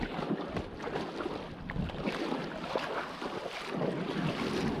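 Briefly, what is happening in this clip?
Shallow seawater sloshing and splashing around the legs of someone wading, with wind rumbling on the microphone.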